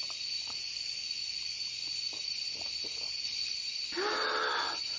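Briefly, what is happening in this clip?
Night insects (crickets and the like) chirping and trilling steadily.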